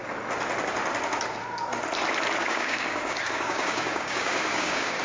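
Airsoft guns firing on full auto: a fast string of sharp clicks about half a second in, lasting a little over a second, then a dense, steady clatter.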